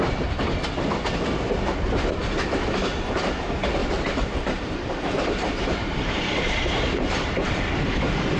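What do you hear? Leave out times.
Passenger train coach running at speed: a steady rumble of wheels on the track, with a constant clatter of wheel clicks over the rail joints.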